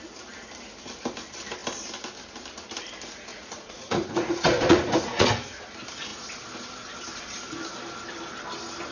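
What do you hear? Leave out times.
Kitchen utensils and cookware knocking and scraping.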